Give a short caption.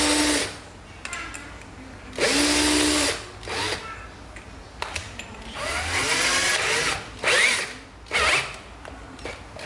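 Ryobi 12 V cordless drill running unloaded in several short bursts, each spinning up, holding a steady whine and winding down, while a drill bit is fitted in its chuck.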